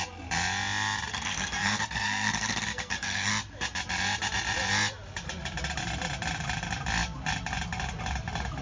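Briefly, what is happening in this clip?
Turbocharged rotary engine in a Datsun being revved on its anti-lag system.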